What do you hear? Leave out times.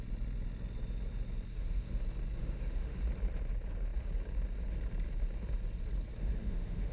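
Wind rumbling on the microphone of a motorcycle-mounted camera while riding, with a Honda NC-series parallel-twin engine running steadily underneath.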